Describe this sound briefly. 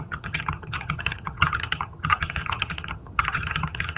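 Fast typing on a TU40 plastic-case 40% mechanical keyboard fitted with lubed, broken-in Matcha Ice switches, Owlab stabilizers and XMI keycaps, with case foam, PCB foam and tape mod.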